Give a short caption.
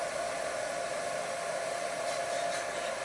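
Boat engines running steadily: an even hum with a constant whine over a rushing hiss.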